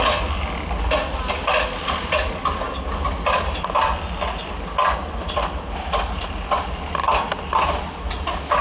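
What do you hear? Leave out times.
Construction-site clatter.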